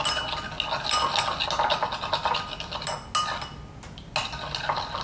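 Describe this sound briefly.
Metal spoon stirring in a small ceramic bowl, clinking and scraping against the sides in quick repeated strokes as gelatin is mixed into a little cold water to bloom.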